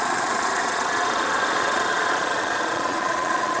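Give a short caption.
Eiki 16mm sound projector: three quick clicks of its controls.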